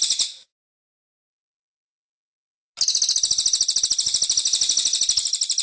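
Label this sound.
crested jay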